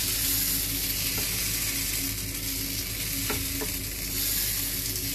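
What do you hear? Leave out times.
Dosa batter sizzling on a hot tawa while a steel spoon spreads it in circles. A few light taps of the spoon against the pan sound through the sizzle.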